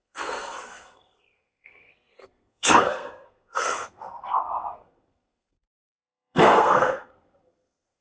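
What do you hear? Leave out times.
A man breathing out hard in short, forceful hissy bursts, about six of them at irregular intervals, as he strains through a set of dumbbell lifts on a bench.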